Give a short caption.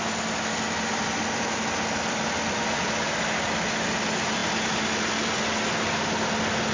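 John Deere 6135HF485 13.5-litre six-cylinder diesel engine of a Baldor 350 kW generator set running steadily, heard close up through the open enclosure door.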